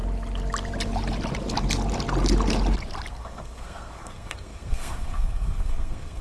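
Fishing kayak moving on the water: a low hum and water noise for about the first three seconds, then scattered sharp clicks and knocks against the hull and gear.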